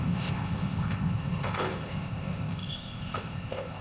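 Light scrapes and a few short clicks from a screwdriver and hands working among an amplifier's filter capacitors and wiring, the loudest about one and a half seconds in, over a steady low hum.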